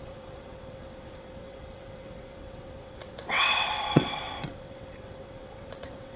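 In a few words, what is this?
exhale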